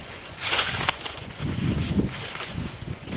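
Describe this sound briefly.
Hunters' footsteps swishing through dry field grass.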